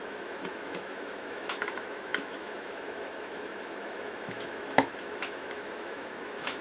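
Scattered light clicks and taps of a screwdriver and the metal housing of a vintage Black & Decker D300 drill being handled as its screws are taken out, the sharpest tap about five seconds in, over a steady background hiss.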